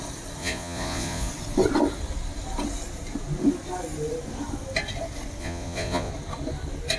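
Chicken, tomatoes and spice powders sizzling in a large aluminium pot while being stirred and mixed. The sizzle is a steady hiss, broken by a few sharp clicks.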